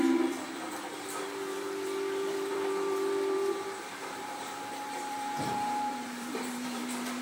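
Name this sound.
drone tones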